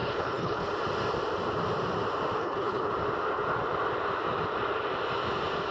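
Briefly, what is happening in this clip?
Surf from a rough sea breaking continuously along the shoreline: a loud, steady rush of water noise with no distinct single wave crashes.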